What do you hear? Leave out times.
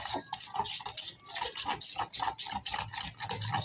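A fork beating thick, wet besan batter in a stainless steel bowl: quick repeated strokes.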